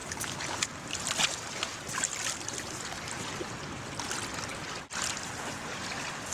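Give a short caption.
Steady wash of water at a stony shore, with scattered sharp clicks and crunches of stones and gravel shifting underfoot and under a wooden beam being moved.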